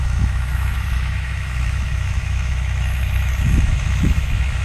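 John Deere 2850 tractor's diesel engine running steadily under load while pulling an offset disc harrow through the field; the sound cuts off suddenly near the end.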